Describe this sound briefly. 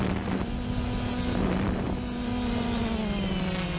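DJI Phantom 1 quadcopter's motors and propellers buzzing loudly, picked up by the camera on board, with wind rushing over the microphone.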